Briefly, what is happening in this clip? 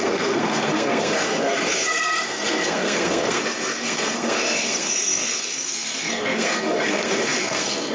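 A long rake of china clay hopper wagons rolling past with a steady rumble and clatter of wheels on rail.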